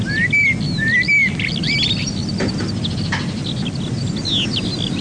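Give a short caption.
Small birds chirping and whistling in quick, scattered short notes and glides.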